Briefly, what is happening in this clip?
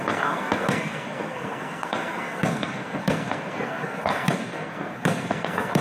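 Aerial fireworks display.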